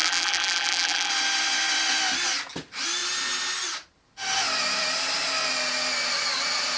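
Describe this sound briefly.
Triton T20 cordless drill boring bolt holes through steel, its motor whining steadily under load.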